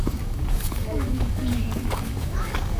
equipment used: Edirol R-09
Cub scouts ascending Mont Royal
Montreal, QC, Canada, 18 June